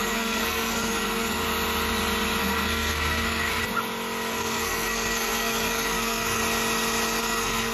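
Air-assist pump humming steadily with a few constant tones while the Ortur Laser Master 3 diode laser engraver runs its cutting pass. A lower hum drops away about three and a half seconds in.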